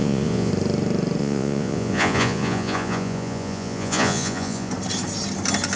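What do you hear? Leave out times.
Komatsu PC228 excavator's diesel engine running steadily.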